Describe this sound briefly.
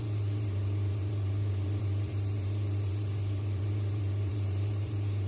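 Shoe finishing machine running steadily with a strong low motor hum, its sanding wheel grinding a wooden block held against it to cut an angle; the grinding hiss swells and eases a few times as the wood is pressed on.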